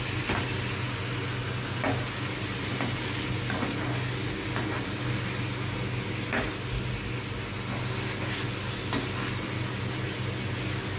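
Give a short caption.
Chicken pieces sizzling in oil in a frying pan while a metal spatula stirs them, scraping and knocking against the pan now and then, with a steady low hum underneath.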